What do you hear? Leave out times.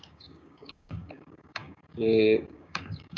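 Irregular light clicking at a computer, about a dozen scattered clicks.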